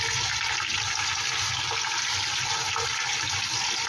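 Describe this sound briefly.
Marinated fish pieces frying in hot oil in a pot: a steady, dense sizzle full of small crackles, which sets in as the first piece is laid into the oil.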